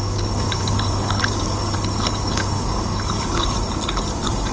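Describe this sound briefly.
Red fox eating from a plate of minced meat.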